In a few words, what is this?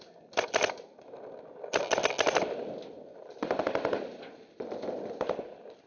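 paintball gun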